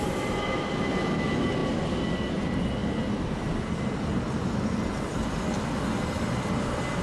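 ÖBB Cityjet (Bombardier Talent) electric multiple unit passing close by: wheels rumbling on the rails, with a steady high whine from its electric drive.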